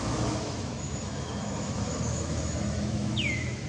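Steady low outdoor rumble of distant road traffic. Near the end, a short high whistle-like call slides down in pitch.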